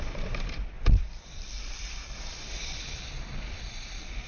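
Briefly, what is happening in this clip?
Wind buffeting the body-mounted camera's microphone while a wakeboard cuts and sprays across the water on a cable tow, a steady rushing hiss with a low rumble.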